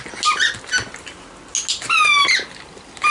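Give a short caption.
Rubber squeaky smiley-face toy squeaking repeatedly as a dog presses it down with its front paws. The squeaks each slide down in pitch and come in runs of several at a time with short pauses between.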